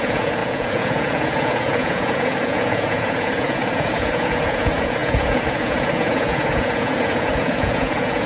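Steady background hum with no speech, broken by a couple of faint low thumps about four and a half seconds in.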